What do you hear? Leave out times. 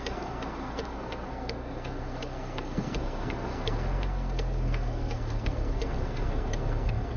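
A car driving, heard from inside the cabin: steady engine and road noise, with the engine note shifting several times as the car changes speed.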